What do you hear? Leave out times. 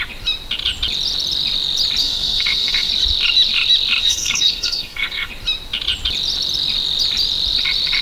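Birds chirping over a steady, high insect trill.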